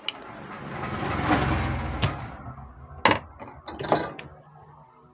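Workbench handling noise that swells and fades over about three seconds, then a few sharp clicks and knocks about a second apart, from a spring-loaded desoldering pump and a circuit board being handled while a transistor is desoldered from a TV power-supply board.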